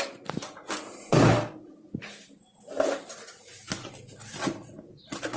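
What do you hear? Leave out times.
Sharp clicks and knocks from handling a homemade plastic-sheet L96 airsoft sniper rifle and its cardboard target box.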